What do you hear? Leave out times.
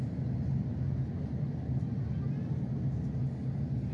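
Steady low road rumble heard from inside a moving vehicle.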